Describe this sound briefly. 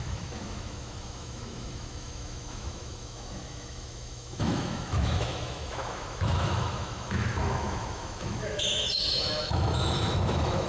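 Volleyball play in a gymnasium.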